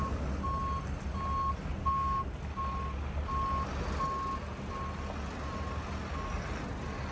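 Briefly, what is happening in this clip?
Diesel truck engine idling steadily with a low rumble.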